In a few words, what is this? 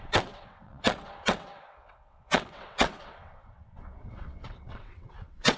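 pistol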